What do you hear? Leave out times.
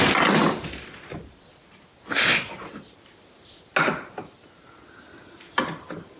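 Aluminium jig rails and parts being slid and set down on a workbench.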